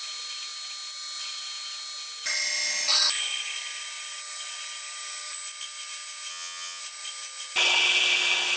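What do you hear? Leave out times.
Metal lathe cutting a spinning metal workpiece with carbide tooling: a steady hiss of the tool in the cut over the hum of the machine, changing at each cut between boring the bore, grooving and facing.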